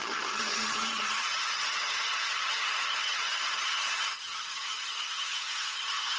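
NutriBullet Pro 900-watt personal blender running, crushing frozen fruit into a thick smoothie. The motor noise is steady, drops in level about four seconds in, and stops near the end when the cup is lifted off the base.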